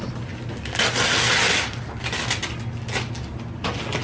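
Wrapping paper being torn off a large gift box: crinkling and crackling throughout, with one longer rip about a second in.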